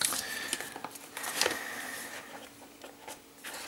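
Hands handling the cardboard parts of a smartphone retail box: card sliding, scraping and tapping, with scattered light clicks and rustling, softer near the end.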